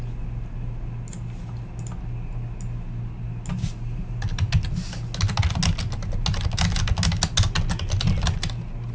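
Typing on a computer keyboard: a few scattered keystrokes, then a quick run of rapid key clicks lasting several seconds. A short whistle, dipping then rising, comes in near the end.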